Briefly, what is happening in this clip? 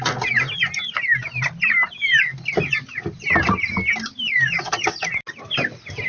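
A flock of hens clucking and squawking.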